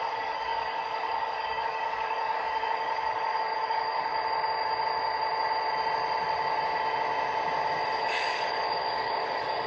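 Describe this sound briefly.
Model diesel locomotives running past at slow speed.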